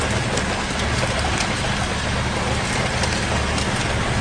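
Rain pattering steadily on a stationary car, heard from inside the cabin, with faint scattered drop ticks over a low steady hum.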